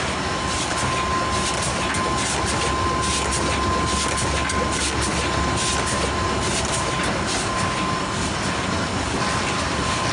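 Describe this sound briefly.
MY1080-1100 automatic die-cutting machine with its stripping unit running.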